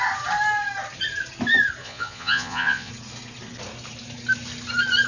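A dog whining in short, high-pitched whimpers while it is being bathed. A steady low hum starts about two and a half seconds in.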